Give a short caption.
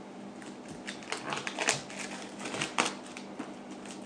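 Clear plastic shrink-wrap on a boxed software package being slit with a small knife and peeled off.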